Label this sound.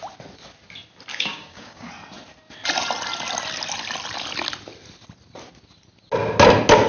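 pouring water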